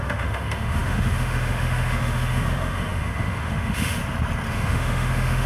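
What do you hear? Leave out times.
Loaded dump truck's diesel engine running as the truck moves, swelling and easing off several times with the throttle.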